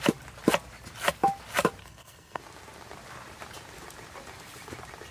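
A large knife chopping through a head of cabbage onto a chopping board: about four sharp strokes roughly half a second apart, stopping about one and a half seconds in.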